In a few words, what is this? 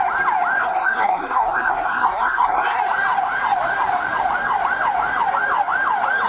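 siren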